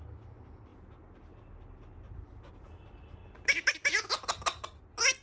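A shaken dog sound-ball toy setting off its noise-maker: a loud, quick run of sounds for about a second, some three and a half seconds in, then one more short sound just after.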